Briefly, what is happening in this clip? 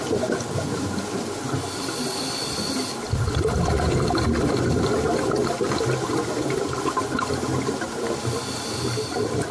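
Scuba diver breathing through a regulator underwater: a faint hiss on each inhalation.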